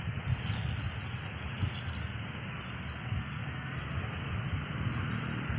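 Steady high-pitched drone of insects, likely crickets, with an uneven low rumble of wind on the microphone.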